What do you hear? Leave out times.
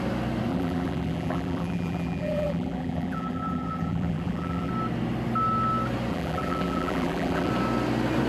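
Caterpillar 416D backhoe loader's diesel engine running steadily as the machine drives and manoeuvres.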